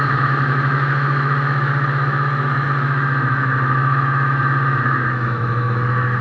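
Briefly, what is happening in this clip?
Ski-Doo snowmobile engine running under way. The engine note drops and picks up again a few times as the throttle eases off and opens.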